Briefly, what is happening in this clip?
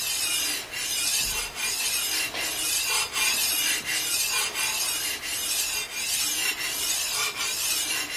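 Steel edge of a Master Kuo G-5 3XL fish cleaver being stroked across a wet 400-grit Chosera water stone in a rocking U-shaped motion: a steady, rhythmic scraping of evenly repeated strokes.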